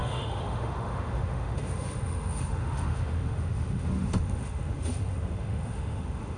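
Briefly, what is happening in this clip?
Steady rumble of road traffic.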